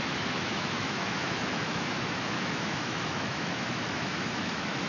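Ocean surf on a beach, heard as a steady, even rush of noise.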